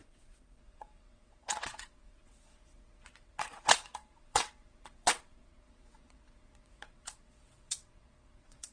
Assault Rifle AR-15 Airsoft Handling
Handling and reloading a Lancer Tactical LT-15 airsoft gun. The profile is generic enough to be used in a variety of samples. Recorded using a Tascam DR-05x.
Battle, Gun, Magazine, AR15, Combat, Pistol, Rifle, Reload, Weapon, Firearm